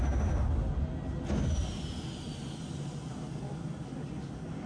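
Subway car's double sliding doors rolling shut and meeting with a single loud thud about a second in, followed by the steady low hum of the standing train.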